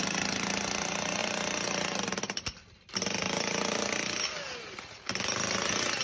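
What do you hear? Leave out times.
Electric demolition hammer chiselling into a concrete slab.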